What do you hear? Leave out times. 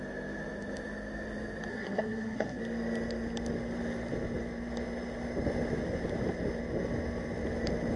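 Motorcycle engine running at low town speed, heard from the rider's camera over wind and tyre noise on a wet road.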